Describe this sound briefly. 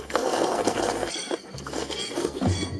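Chopsticks clinking and scraping against porcelain bowls of rice porridge while it is eaten, with slurping from a bowl held to the mouth.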